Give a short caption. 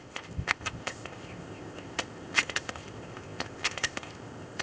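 Multi-pump air rifle being handled and pumped: irregular sharp metallic clicks and rattles in short runs.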